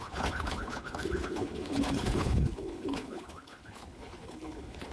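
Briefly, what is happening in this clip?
Racing pigeons cooing continuously on a wooden loft landing board, with occasional sharp knocks and wing flaps as birds land and move about.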